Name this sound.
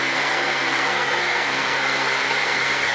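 motorcycle engine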